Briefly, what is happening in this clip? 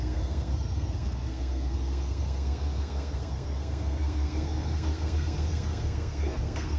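Motor grader's diesel engine running with a steady deep drone as the machine drives along a road, heard from inside its cab.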